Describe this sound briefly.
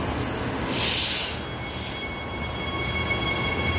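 Perth suburban electric multiple-unit train leaving a station platform.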